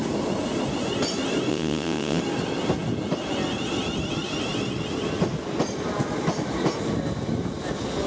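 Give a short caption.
ScotRail Class 314 electric multiple unit running slowly into the platform, its wheels clicking over the points and rail joints, getting louder as it comes close. A thin high wheel squeal sounds at times.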